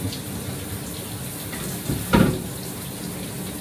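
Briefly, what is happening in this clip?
Shower water running steadily.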